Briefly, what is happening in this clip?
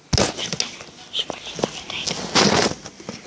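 Handling noise on a hand-held tablet's microphone.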